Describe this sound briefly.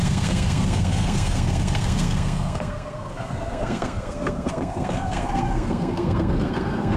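Golf cart driving over a bumpy, overgrown trail: a steady low running of the cart with knocks and jolts from the rough ground.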